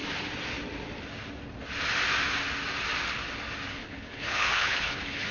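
Dried beans rolling and sliding across a woven bamboo sieve basket (zaru) as it is tilted back and forth, a rushing hiss that swells and fades three times: the traditional foley imitation of ocean waves washing in and drawing back.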